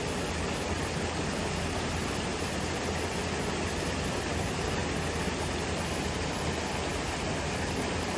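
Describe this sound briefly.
Water of an ornamental fountain running steadily over rocks in a shallow stream bed, an even wash of water noise with no breaks.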